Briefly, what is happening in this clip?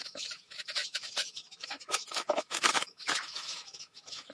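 Metal spoon scraping and clicking against the inside of an aluminium wok while stirring milk, jam and oats into a porridge, in quick irregular strokes.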